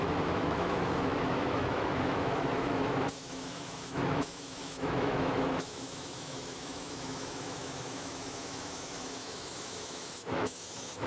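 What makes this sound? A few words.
spray gun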